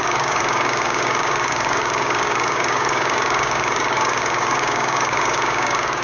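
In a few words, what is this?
mechanical noise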